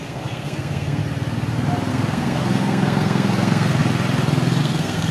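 A motor vehicle engine passing by: a low rumble that swells over a few seconds and begins to fade near the end.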